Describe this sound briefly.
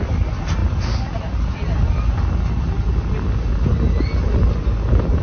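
Wind buffeting the microphone aboard a moving sightseeing boat, over a steady low rumble, with people talking faintly in the background.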